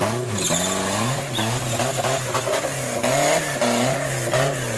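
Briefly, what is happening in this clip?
Off-road 4x4's engine revving up and down again and again in short bursts under load as it claws up a muddy bank, with a few sharp knocks.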